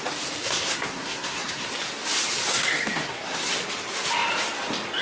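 Shiba Inu puppies at play: scattered soft taps and rustles as a puppy tugs and chews a paper pee pad, with a few short high whines.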